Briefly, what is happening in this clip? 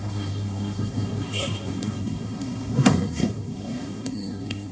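Hot air rework station's blower running with a steady hum while heating a phone display's ribbon connector.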